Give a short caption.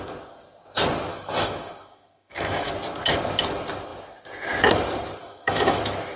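Close-miked eating of instant noodles with meatballs in broth: a string of short slurping and chewing noises with silent gaps between them.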